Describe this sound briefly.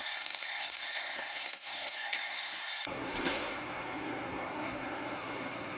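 A few sharp metal clicks as a V-band clamp is fitted.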